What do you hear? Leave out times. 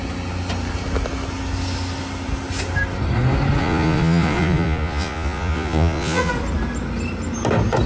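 Rear-loader garbage truck's diesel engine idling.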